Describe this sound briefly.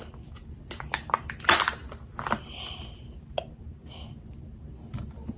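Small clicks and crinkling from the plastic parts and wrapper of a Kinder Joy egg being handled and picked apart.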